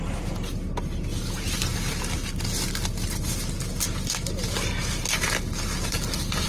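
Plastic bubble wrap crinkling and crackling in irregular snaps as a hand handles it and pulls a box out of it, over a steady low hum.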